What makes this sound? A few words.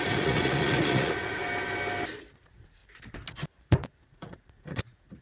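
metal lathe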